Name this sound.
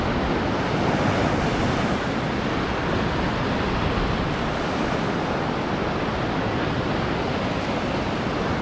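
ocean waves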